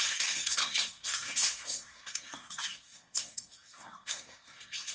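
Macaques scampering over dry leaf litter: quick, irregular crackling and rustling, densest in the first second, with a sharp snap about three and a half seconds in.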